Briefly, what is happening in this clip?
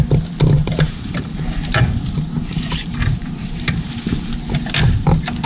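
A cloth towel rubbing and wiping the stainless-steel front of a soda fountain dispenser, with scattered light clicks and knocks against the metal. A low steady hum sits underneath.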